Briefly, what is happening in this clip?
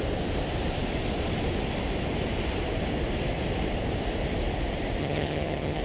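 Steady rushing roar of a waterfall, with wind noise on the microphone.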